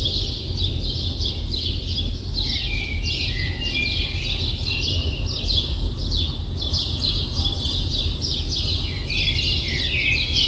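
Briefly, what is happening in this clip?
A chorus of small birds chirping and twittering without a break.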